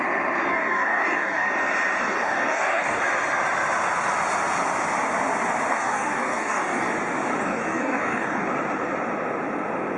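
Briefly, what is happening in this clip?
McDonnell Douglas MD-11 freighter's three jet engines on final approach: a steady engine whine growing louder as the jet closes in.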